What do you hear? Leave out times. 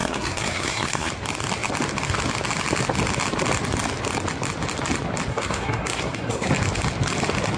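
Ground fireworks going off at close range.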